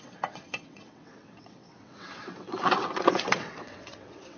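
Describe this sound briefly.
Pieces of kindling wood being placed and dropped into a steam boiler's firebox, knocking and clattering against each other and the metal walls.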